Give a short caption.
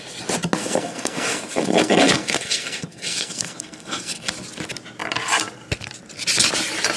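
Cardboard tablet packaging being handled: a printed outer sleeve rubbing and scraping as it is worked off a plain brown cardboard inner box, in irregular swishes with small knocks and clicks.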